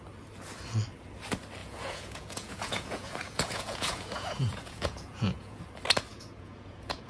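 Rustling and scratching on a fabric duvet as a kitten paws and bites at a plastic cable tie, with scattered light clicks and a few short low sounds.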